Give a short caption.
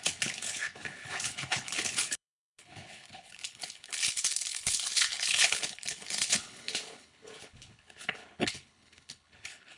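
Foil wrapper of a Match Attax trading-card pack crinkling and tearing as it is handled and opened by hand, in irregular bursts of crackle.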